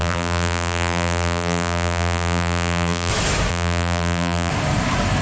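Steady machinery hum and noise, with a short hiss about three seconds in.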